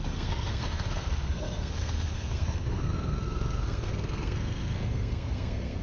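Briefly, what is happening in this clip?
Road traffic: motor vehicle engines running, a loud steady noise with a low rumble.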